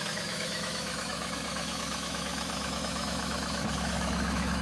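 Fuel-injected GM LS V8 idling steadily through a custom exhaust. A short knock comes about four seconds in, after which the low rumble is louder.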